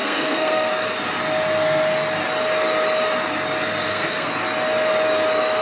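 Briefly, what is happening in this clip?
Shark Navigator NV201 upright vacuum cleaner running on carpet, a steady motor whine under the rush of air, swelling and fading as it is pushed back and forth.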